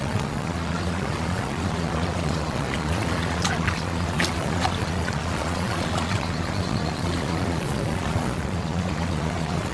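Water lapping gently against a small boat's hull, a faint, steady lake ambience, with a few light high ticks or drips about three and a half to four and a half seconds in.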